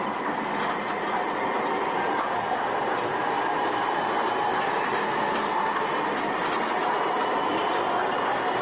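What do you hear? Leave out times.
Metre-gauge low-floor tram running past close by, a steady rolling and running noise with frequent sharp clicks from the wheels on the rails and a thin, steady whine over it.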